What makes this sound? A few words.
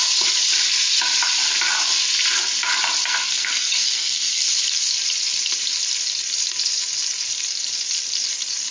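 frying oil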